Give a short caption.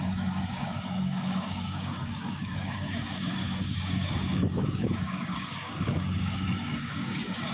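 Engine of a small rice combine harvester running at a steady pitch as it cuts through ripe rice.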